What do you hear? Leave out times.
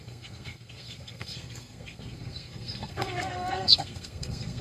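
Steady low hum of the incubator with faint scattered clicks.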